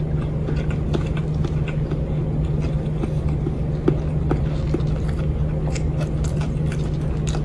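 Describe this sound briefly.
A person biting into and chewing a fried chicken sandwich, with small scattered crunches and mouth sounds over a steady low hum.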